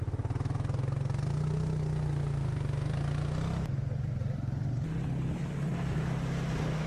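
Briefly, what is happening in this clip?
Engines of an ATV and a Jeep Wrangler running steadily under load as they push through shallow muddy water, with water churning and splashing.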